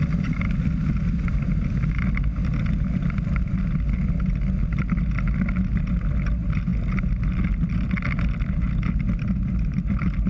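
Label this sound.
aircraft engine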